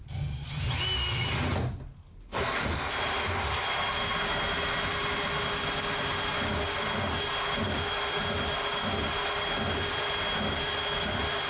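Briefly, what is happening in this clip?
Cordless drill running a hole saw: a short burst.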